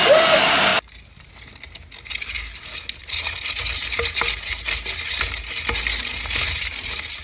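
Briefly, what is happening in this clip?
Small rodent in a plastic exercise wheel: light scratchy rustling and irregular ticking of claws and bedding against the wheel.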